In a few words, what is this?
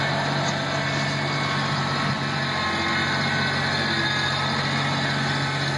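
tractor engine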